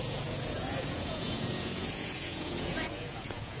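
Street traffic: a motor vehicle engine runs steadily close by for about three seconds, then fades.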